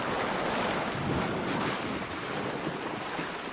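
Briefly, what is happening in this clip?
Sea water washing gently against a rocky shore with some wind: a faint, steady wash with a few small brief swells.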